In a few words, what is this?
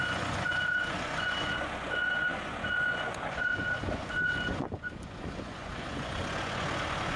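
backup alarm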